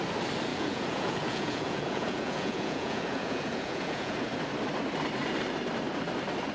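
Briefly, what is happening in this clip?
A freight train passing close by.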